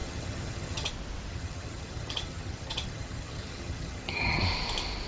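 Computer mouse clicking about four times, short sharp single clicks a second or so apart, with a brief hiss near the end.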